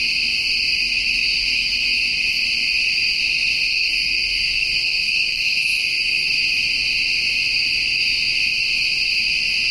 Soundscapes > Nature
Wooded Yard Crickets at Night in Autumn
Stereo field recording of a secluded, wooded back yard at night with prominent crickets. Recorded in Milford, Massachusetts on a Sound Devices 833 with an Audio Technica BP 4025 (XY Stereo).
Night, Forest, Crickets, Massachusetts, Autumn, Woods, Stereo, Bugs, Fall